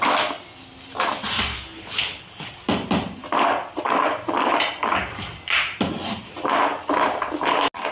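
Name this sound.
peanuts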